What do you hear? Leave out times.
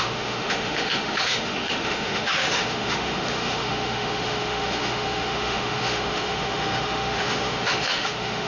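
Irregular scratchy rubs and clicks from a craft knife and hands working a foam-board box. Under them runs a steady low hum.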